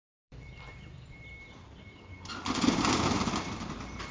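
Small birds chirping in short, high rising notes over quiet rural ambience, with a loud rattling rumble starting about two and a half seconds in and lasting over a second. The sound begins only about half a second in, after silence.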